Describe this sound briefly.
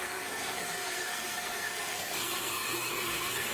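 Metal-cutting band saw running, its blade cutting into the side of a cast iron anvil: a steady grinding hum with a few held tones.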